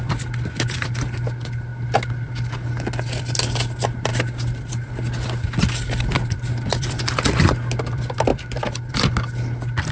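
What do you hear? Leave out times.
Photocards in plastic sleeves being slid into a clear plastic binder pocket page: faint plastic crinkling and rustling with scattered small clicks and taps, over a steady low hum.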